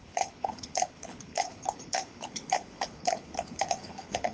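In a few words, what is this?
horse hooves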